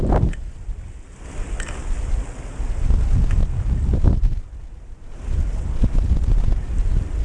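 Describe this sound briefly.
Wind buffeting the microphone in gusts, a loud low rumble that surges and drops with brief lulls, over the wash of ocean surf.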